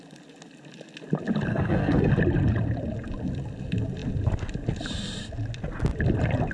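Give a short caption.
Scuba diver breathing through a regulator, heard underwater: four short hissing inhales, with long stretches of rumbling, gurgling exhaust bubbles in between and a couple of quieter pauses.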